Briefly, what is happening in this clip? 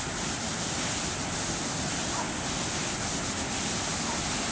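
Rushing floodwater: the steady noise of a swollen river flowing fast over flooded ground.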